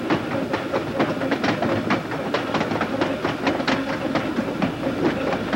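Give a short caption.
Train running on jointed track, its wheels clicking over the rail joints, heard from the caboose.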